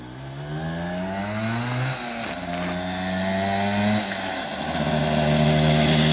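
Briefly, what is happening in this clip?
Honda MTX 125R two-stroke single-cylinder trail bike accelerating through the gears.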